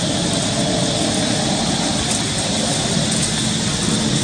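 A steady low drone, like a motor running, with an even high hiss above it.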